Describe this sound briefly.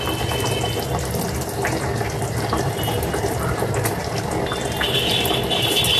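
Thin curry gravy simmering in a kadai: faint bubbling and popping over a low steady hum, with a few faint soft knocks as fried cabbage patties are laid into it.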